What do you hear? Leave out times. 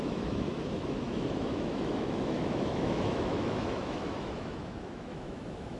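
Ocean surf breaking and washing up a sandy beach in a steady rush that swells and ebbs, with wind buffeting the microphone.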